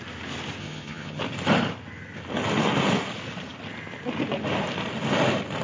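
Dried coconut pieces (copra) clattering and rustling as they are poured out of a woven plastic sack onto a plastic tarpaulin, in a few surges, with the sack crinkling.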